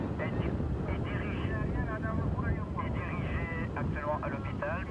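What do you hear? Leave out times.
Live road sound from a vehicle moving with a cycling race: wind rushing over the microphone and a motor vehicle running.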